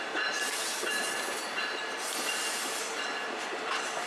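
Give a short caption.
Long Island Rail Road bilevel commuter train passing, led by cab car 5007.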